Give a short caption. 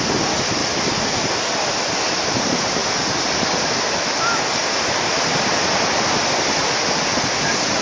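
Steady, even rushing noise of wind and surf, with wind buffeting the microphone.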